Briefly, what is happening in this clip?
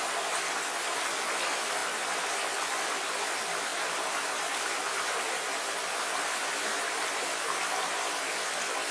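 Small rocky stream running steadily, water rushing and splashing over stones in shallow riffles.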